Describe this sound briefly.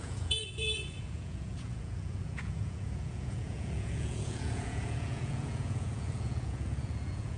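Street traffic: motorbikes passing close over a steady low rumble.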